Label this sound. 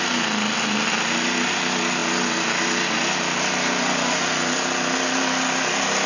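diesel truck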